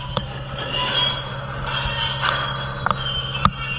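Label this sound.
crane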